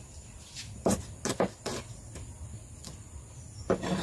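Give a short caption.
Irregular knocks and taps of a kitchen knife and utensils on a wooden table and cutting board.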